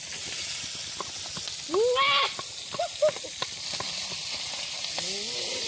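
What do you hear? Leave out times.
Fish frying in hot oil in a wok over a wood fire: a steady sizzle. Short voice-like calls cut in now and then.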